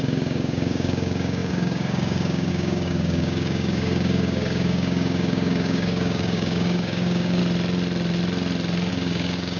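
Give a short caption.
A vintage Goodall rotary push mower's 3 HP Briggs & Stratton four-stroke engine running steadily while the mower cuts grass.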